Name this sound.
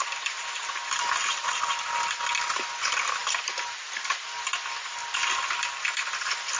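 screwdriver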